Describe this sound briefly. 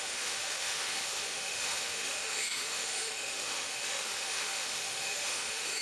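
Valve refacing machine's grinding wheel running with a steady whine while a Fiat 1200 valve's stem end is ground square against the side of the wheel, a stem top cupped by the rocker arm.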